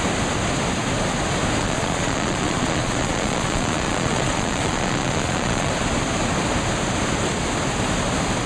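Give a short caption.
Whitewater of a fast mountain stream rushing over boulders and pouring over a rocky ledge: a loud, steady rush that does not change throughout.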